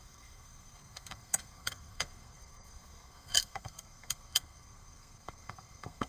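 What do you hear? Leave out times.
Tongue-and-groove pliers gripping and turning a metal liquid-tight MC cable connector to tighten it. The sound is a series of light, irregular metallic clicks and ticks.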